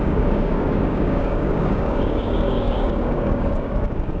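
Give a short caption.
Yamaha XMAX 300 maxi-scooter's single-cylinder engine running steadily at road speed under heavy, even wind noise on the microphone.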